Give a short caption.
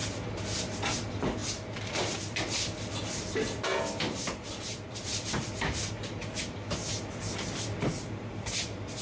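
A steady low machine hum.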